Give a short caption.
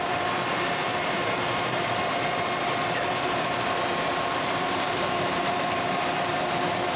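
Steady hum of industrial machinery on a machine shop floor, with a constant mid-pitched whine over an even noise.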